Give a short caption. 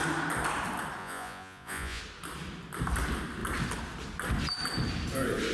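Table tennis rallies: a celluloid-type plastic ball clicking off the bats and the table in quick runs of hits, with short pauses between points.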